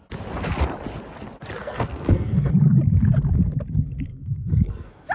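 Loud rushing and rumbling of seawater washing around the phone's microphone, starting suddenly about half a second in and dying away near the end. A short high squeal from a girl follows just before the end.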